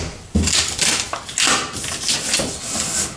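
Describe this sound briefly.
Sheet-metal service door of an air handler being handled and fitted back into place: scattered knocks and rattles.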